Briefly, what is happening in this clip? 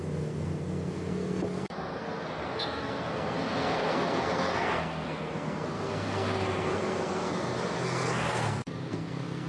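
Road traffic: motorbikes and cars passing on a road.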